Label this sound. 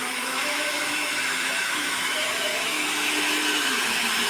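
hair dryer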